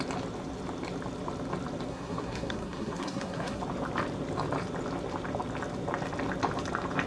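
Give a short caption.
A pot of great northern beans and ham boiling steadily on the stove, bubbles popping.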